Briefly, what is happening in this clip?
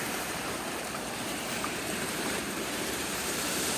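Small waves washing against the rocks at the foot of a seawall, with wind blowing over the microphone.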